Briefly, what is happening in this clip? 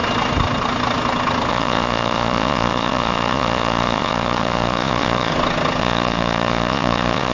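Iveco EuroStar 480's Cursor 13 inline-six turbodiesel idling steadily, heard close up at the open engine bay with the cab tilted.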